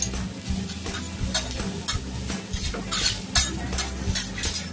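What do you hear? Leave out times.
Metal spatula clicking and scraping on a hibachi steel griddle as fried rice is stirred and chopped, in quick irregular strokes over a light sizzle of frying.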